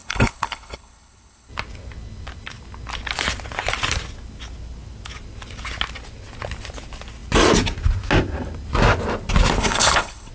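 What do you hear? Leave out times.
Packaging of a new pair of headphones being opened by hand: plastic and paper tearing and crinkling in intermittent bursts, with light clicks and knocks from handling the box.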